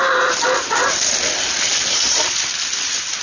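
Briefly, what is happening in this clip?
Chickens clucking, a string of short calls.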